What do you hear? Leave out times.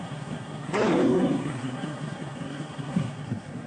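Truck engine idling with a steady low hum.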